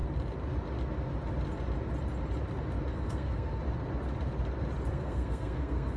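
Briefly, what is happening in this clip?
Steady, loud rumble of a moving train locomotive running along the track, heard from on board at the front of the locomotive.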